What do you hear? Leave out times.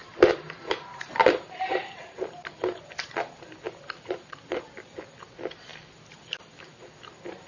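Close-up biting and chewing of something hard and brittle: sharp crunching cracks scattered throughout.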